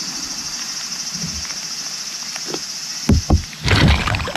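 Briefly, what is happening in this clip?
Water splashing and knocking around a float tube.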